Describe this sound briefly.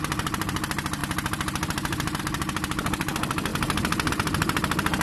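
Fishing boat's engine running steadily at a constant speed, with three very brief breaks in the sound.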